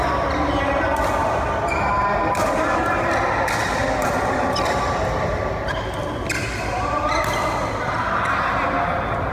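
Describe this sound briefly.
Badminton rackets striking a shuttlecock during a doubles rally: sharp hits at irregular intervals, echoing in a large hall.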